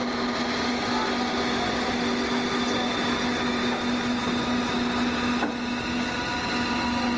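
Steady mechanical hum of the ferry's engines and ship machinery: a constant low drone with a fainter high tone above it, briefly dropping out near the end.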